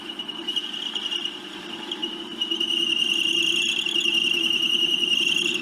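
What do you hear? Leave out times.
Metal lathe cutting a stainless steel rod with a carbide-insert tool.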